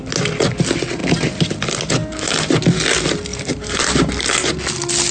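Glossy purple slime being pressed and squeezed by hand, giving a dense run of irregular crackling clicks and pops.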